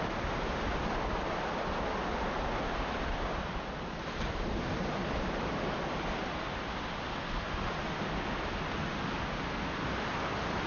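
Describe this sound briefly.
Ocean surf breaking on a sandy beach.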